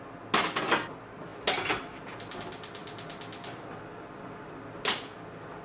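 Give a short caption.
Metal spoon clinking and scraping against a glass mixing bowl while stirring a ginger, soy sauce and mirin marinade, in sharp separate clinks. Later come a few louder clatters of kitchenware and a short quick run of ticks.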